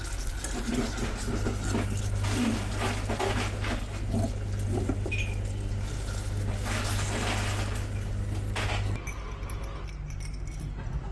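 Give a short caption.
Sugar syrup bubbling in a nonstick saucepan as strawberries on bamboo skewers are dipped and turned in it, with a few sharp knocks of the skewers against the pan. Under it runs a steady low hum.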